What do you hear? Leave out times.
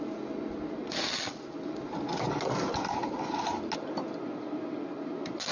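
Stick (arc) welding on a steel chain swivel.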